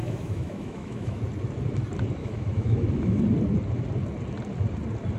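Strong wind buffeting the microphone: an uneven low rumble that gets louder around the middle.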